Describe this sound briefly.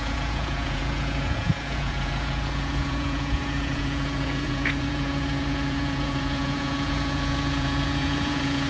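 Iveco Daily 50C15 diesel engine idling steadily, with a couple of sharp knocks over it.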